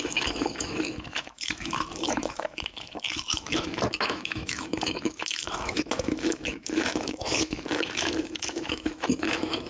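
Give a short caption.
Close-miked chewing of spicy braised pork ribs with rice cakes and mushrooms: a dense, irregular run of small clicks and mouth sounds, with a couple of brief pauses.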